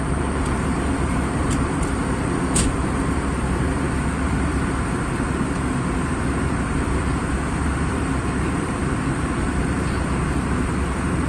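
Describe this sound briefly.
Steady cabin noise of a jet airliner in cruise flight: an even, unbroken roar of engines and airflow, heaviest in the low end.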